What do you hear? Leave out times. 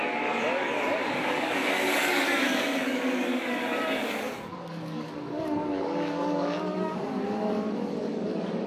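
Touring race cars running at racing speed, their engines revving up and down through the gears in several short shots, with the sound changing abruptly between them.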